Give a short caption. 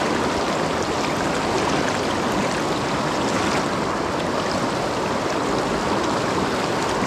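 Steady rushing of a fast, shallow mountain river pouring over rocks.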